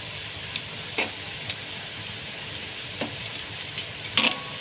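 Tempeh braising in spice paste (ungkep), sizzling steadily, with several short knocks and scrapes of a utensil stirring it, the loudest about four and a half seconds in.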